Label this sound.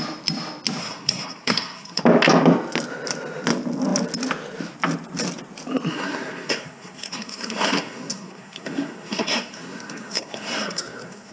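metal tool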